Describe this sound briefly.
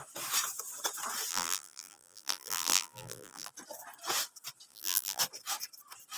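Irregular rustling and small clicks as hands handle a flexible aluminium foil duct and its wiring.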